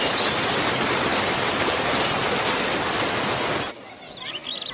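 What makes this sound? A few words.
river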